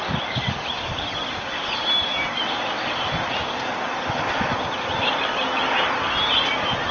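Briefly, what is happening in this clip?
Dawn chorus of many birds chirping and trilling.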